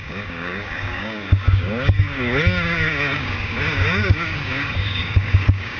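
KTM 125 two-stroke motocross bike engine revving up and down as it is ridden, heard close up from a camera mounted on the bike. A few sharp knocks come through along with it.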